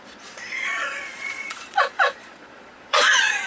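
Meow-like calls: a drawn-out wavering one, then two short sharp falling ones in quick succession about two seconds in, then a louder falling one near the end.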